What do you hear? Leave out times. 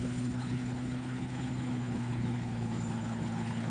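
Four-wheel-drive truck engine running at a steady, unchanging pitch as a low drone.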